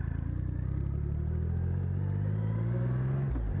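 2012 Triumph Rocket III's 2.3-litre inline-three engine accelerating, its pitch climbing steadily, then dropping sharply near the end at a gear change.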